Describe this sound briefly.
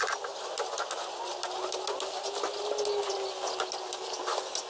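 Green tree branches being handled and packed down.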